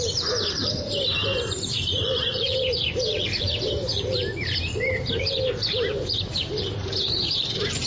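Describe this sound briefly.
Summer nature ambience of many wild songbirds chirping and singing at once.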